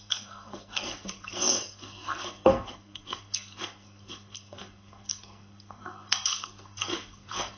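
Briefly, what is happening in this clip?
Close-up eating sounds: crunchy bites and chewing of a fresh cucumber and stir-fried instant noodles, a string of short crisp crunches. A steady low electrical hum runs underneath.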